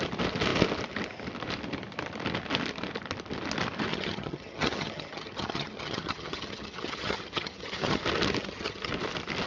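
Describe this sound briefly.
Dry wood shavings rustling and crackling as bedding is poured from a plastic bag and spread around a plastic storage bin, with the bag crinkling.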